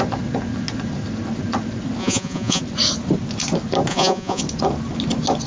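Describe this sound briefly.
Hand screwdriver turning the mounting screws of a sliding patio door's metal handle, with irregular light metallic clicks and ticks as the tip engages the screws and the handle shifts against its plate.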